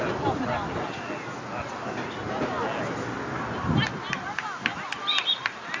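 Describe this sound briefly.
Girls' voices shouting and calling out across an open field.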